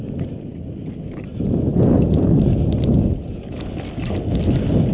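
Mountain bike ridden fast over a rough grassy trail: tyres rumbling and the bike rattling and knocking over bumps, with wind buffeting the handlebar-mounted camera's microphone. The noise grows louder about one and a half seconds in as the speed picks up.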